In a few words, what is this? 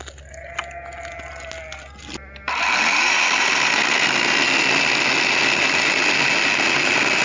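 chainsaw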